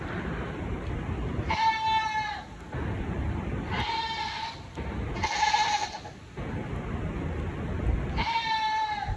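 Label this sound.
goat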